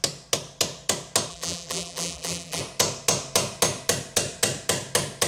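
Steady, even hammer taps, about three or four a second, on a metal installer tool, driving a brass bushing onto the kick-start idler gear stub of a motorcycle engine case.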